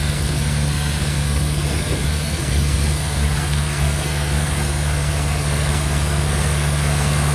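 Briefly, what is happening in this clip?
Komatsu D20P bulldozer's diesel engine running steadily while it works.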